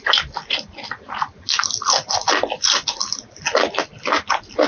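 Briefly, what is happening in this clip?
Close-miked eating of fried chicken: many short, sharp crunching bites and chewing, irregular throughout.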